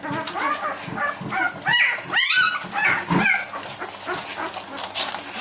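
A litter of 11-day-old puppies whimpering and squeaking, many short cries that rise and fall in pitch and overlap each other. The cries are loudest and thickest about one and a half to three and a half seconds in, then thin out toward the end.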